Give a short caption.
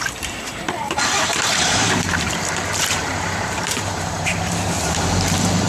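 Water sloshing and splashing as a green plastic gold pan is swirled and dipped in a tub of muddy water, washing off the lighter material.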